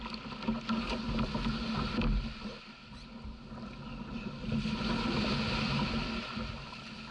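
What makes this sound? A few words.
surf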